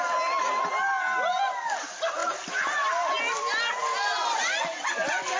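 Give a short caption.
Several people shrieking and yelling in high voices, overlapping one another, over water splashing and sloshing in a swimming pool.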